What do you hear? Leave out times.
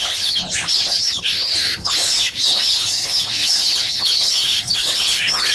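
Chicks peeping in distress: a dense, unbroken run of loud high-pitched cheeps, used as a lure call for mongooses.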